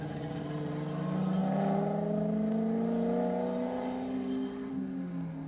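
Several race cars' engines at full throttle on a circuit, their pitch rising slowly as they accelerate. They are loudest about one and a half to two and a half seconds in and ease off near the end.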